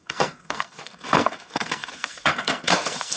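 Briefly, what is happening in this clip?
Toy boxes and packaging being handled and set on shelves: irregular crinkling, rustling and light knocks.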